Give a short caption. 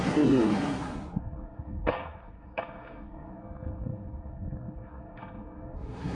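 Samsung Galaxy Note 1 hitting concrete face-down after a drop of about five feet.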